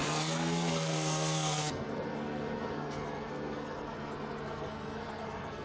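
A chainsaw running at high revs, its pitch dipping briefly as it bites into timber, cut off abruptly about one and a half seconds in. After the cut, a steady low hum of vehicle engines idling.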